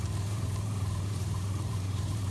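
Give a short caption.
Chopped onion, cabbage and potato sizzling in oil in a non-stick frying pan while a plastic slotted spatula stirs and scrapes them.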